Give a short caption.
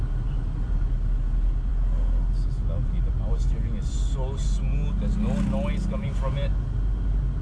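Cabin noise of a 1989 Toyota Corona GLi on the move: a steady low rumble from the road and its 2.0-litre 3S-FE four-cylinder engine, with a few short clicks and knocks along the way.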